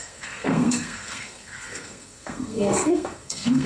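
Perforated steel slotted spoon scraping and clinking against a kadhai and a steel plate as fried pakoras are scooped out of the oil, with a few sharp clinks, loudest near the end.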